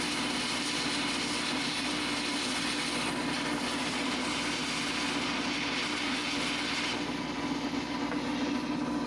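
Hot air rework station blowing steadily: a fan hum with a rushing hiss of air, the hiss easing about seven seconds in. The hot air is melting the solder to fix a replacement micro USB port onto a circuit board.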